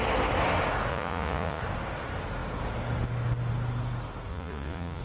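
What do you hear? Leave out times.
Road traffic: several cars passing by, each swelling and fading.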